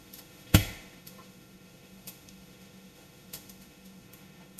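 A single sharp, loud knock about a second in, from the glass jar of curry simmer sauce being handled over the frying pan, followed by a few faint clicks.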